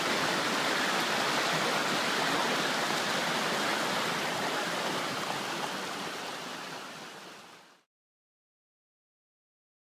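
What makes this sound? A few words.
water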